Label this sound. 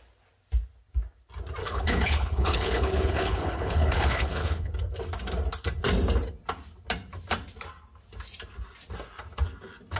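floor jack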